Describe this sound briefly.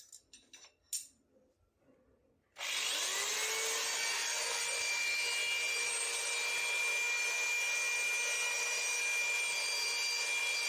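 Corded electric drill spinning a PVC-pipe wheel with a wooden core, mounted on a screw in its chuck, while a flat file is held against the turning wheel and rasps over the motor's whine.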